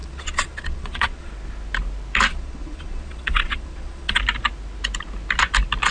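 Typing on a computer keyboard: irregular key clicks, singly and in quick clusters, with one louder keystroke about two seconds in.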